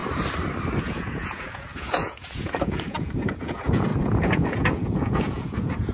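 Wind buffeting the microphone outdoors, louder in the second half, with a few light clicks and knocks from handling the car as its bonnet is opened.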